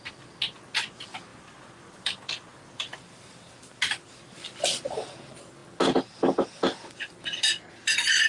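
Scattered light clicks and knocks of painting tools and a small canvas being handled on a hard worktable, with a cluster of knocks about five and a half seconds in and a brief clinking near the end.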